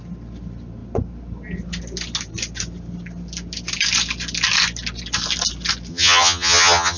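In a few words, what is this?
card pack wrapper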